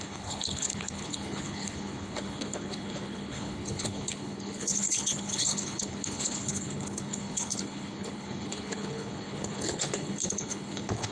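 Small metallic clicks and rattles, then a prefab container door's metal lever handle and latch being worked near the end as the door is opened. A steady low hum runs underneath.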